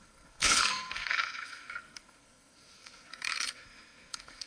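A single shotgun shot about two-thirds of half a second in, from an SKB 505 over-and-under shotgun fired at a thrush in flight, tailing off over about a second. A fainter sharp crack follows about three seconds later.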